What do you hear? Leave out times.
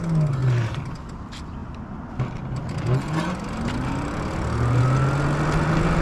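Electric hub motor of a Lyric Graffiti e-bike whining, its pitch falling as the bike slows for a turn and rising again as it accelerates away, over road and wind rumble.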